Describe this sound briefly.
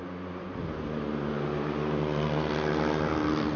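Motorcycle engines revving as several bikes ride past one after another. Each rises in pitch as it accelerates and falls away as it passes.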